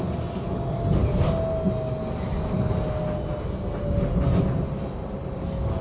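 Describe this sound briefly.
Tram running between stops.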